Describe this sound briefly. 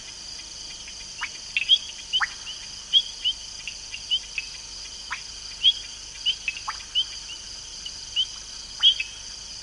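Night chorus.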